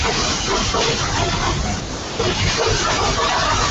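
Halwa cooking in a pan as it is stirred, giving a faint, steady sizzling hiss.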